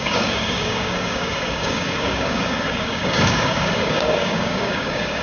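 Steady hum and hiss of an indoor ice rink hall, with a few faint knocks and one sharp click about three and a half seconds in.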